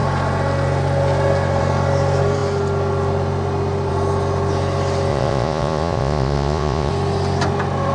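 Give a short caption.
Gehl R105 skid-steer loader's engine running steadily close by, with whining tones that start and stop as the loader arm and bucket are worked.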